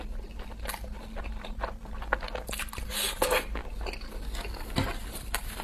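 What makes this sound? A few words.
eating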